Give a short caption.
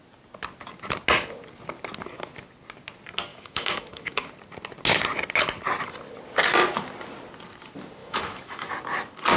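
Hands handling the plastic parts and cord of a 3D-printed desk lamp: scattered clicks, light knocks and rustling, with a few sharper clacks.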